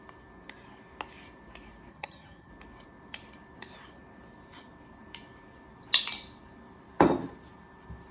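Kitchenware handled on a tabletop: faint scattered ticks, then a sharp clink about five and a half seconds in and a louder knock a second later, like a dish or utensil being set down.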